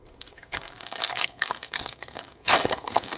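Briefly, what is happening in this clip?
A foil trading-card pack wrapper (2017 Panini Elite Extra Edition baseball) being torn open and crinkled by hand.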